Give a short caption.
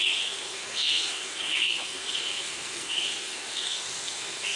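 Dawn chorus of forest birds.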